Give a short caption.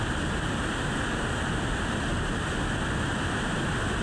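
Whitewater rapids rushing: a loud, even noise that doesn't let up.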